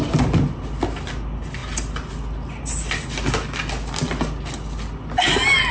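Cardboard and paper rustling with small clicks and taps as an orange Hermès box and its wrapping are handled. About five seconds in, a woman's voice comes in, louder than the rustling.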